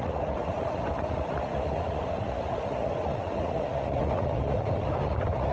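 Steady sea surf with wind rumbling on the microphone, growing a little louder near the end.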